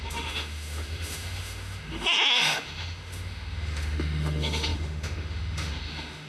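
Goats bleating: one loud bleat about two and a half seconds in, with fainter calls before and after it, over a low steady rumble.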